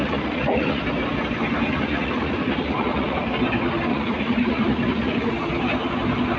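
Engine of construction machinery running steadily at idle, with one brief sharp sound just under half a second in.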